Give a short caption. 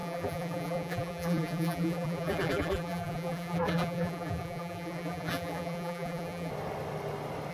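A metal ladle and a saucepan lid knocking and clinking against a wok and pot.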